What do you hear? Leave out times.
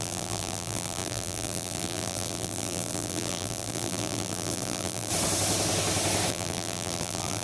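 Compressed-air spray gun hissing steadily as it sprays yellow paint onto a tractor wheel rim, over a constant low mechanical hum.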